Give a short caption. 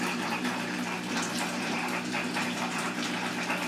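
Steady hum and hiss at an even level, with no distinct events.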